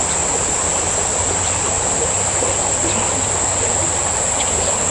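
A steady, high-pitched buzzing insect chorus, with a faint wash of stream water beneath it.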